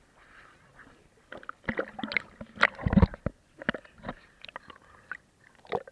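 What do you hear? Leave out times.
Water splashing, sloshing and gurgling as a bull terrier swims and paddles, heard at and under the surface by a camera dipping in and out of the water. The splashes come irregularly, in bursts.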